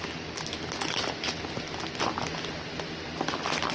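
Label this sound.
packaging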